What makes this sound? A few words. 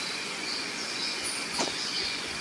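insects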